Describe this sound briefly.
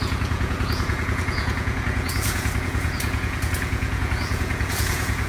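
A small engine running steadily, a low hum with fine rapid pulsing. Over it come scattered splashes and squelches of bare feet wading through shallow muddy water.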